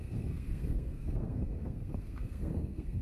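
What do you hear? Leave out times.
Wind buffeting the camera microphone and mountain bike tyres rumbling over a dirt trail on a fast descent, with occasional knocks and rattles from the bike over rough ground.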